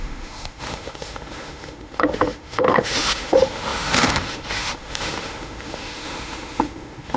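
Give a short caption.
Knife slicing raw fish fillet into sashimi on a wooden cutting board.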